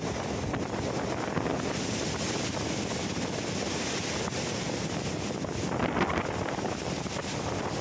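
Rough sea surf breaking and foaming over shoreline rocks, with wind buffeting the microphone. One wave surges louder about five and a half seconds in.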